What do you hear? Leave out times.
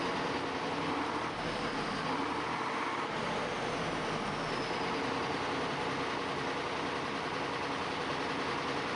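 Kharkov T-150K tractor's 9.15-litre V6 diesel running after startup.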